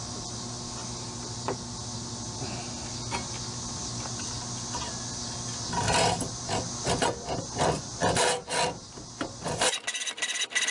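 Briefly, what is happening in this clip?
Hacksaw cutting through the bronze sprue of a fresh sand casting clamped in a bench vise.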